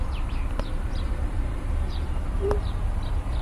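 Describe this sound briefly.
Small birds chirping outdoors, many short, quickly falling notes in loose clusters, over a steady low rumble.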